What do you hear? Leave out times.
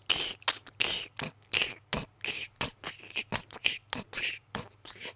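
Scratching on a head.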